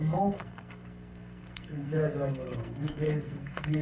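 A man's voice speaking indistinctly into a small room's sound system over a steady low hum, with a few sharp clicks and light rustles in between.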